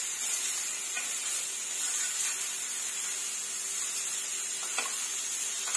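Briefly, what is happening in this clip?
Chicken breast pieces sizzling steadily in a hot double-sided grill pan on a gas burner, with a few light clicks of metal tongs against the pan as the pieces are turned.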